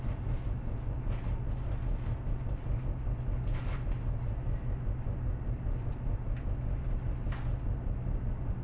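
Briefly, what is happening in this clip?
Steady low rumble of background noise.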